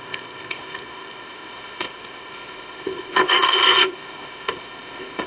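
Small metal clicks as the nut and washer are worked off the raw water pump's pulley shaft by hand, with a brief ringing metallic rattle about three and a half seconds in, like a small steel part being set down, and a few more clicks and a soft knock near the end as the pulley is handled.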